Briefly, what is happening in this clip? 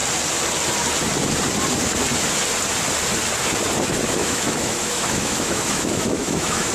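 Strong squall wind and rain on a sailing catamaran at sea.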